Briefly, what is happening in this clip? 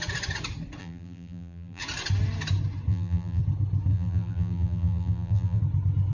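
SYM Bonus 110's small single-cylinder four-stroke engine being started on its first start after an oil change.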